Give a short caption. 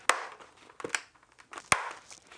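AGV K6 helmet's fabric-covered liner pads being pressed back into the shell, a rustle of fabric and foam with a few sharp clicks as the pads snap into place.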